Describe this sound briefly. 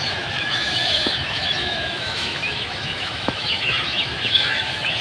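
Rural outdoor ambience with small birds chirping and twittering, plus a few faint clicks.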